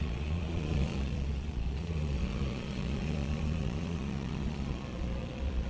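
Road traffic: a motor vehicle's engine running steadily over a low rumble of traffic noise.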